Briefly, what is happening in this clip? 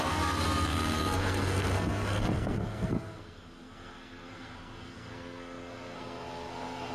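Small motorcycle engines running and revving.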